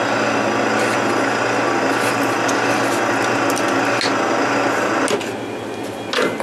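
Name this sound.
machine shop tooling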